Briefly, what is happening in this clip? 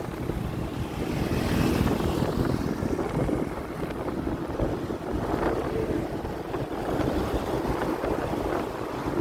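Steady vehicle road noise from riding along a busy road, with some wind on the microphone.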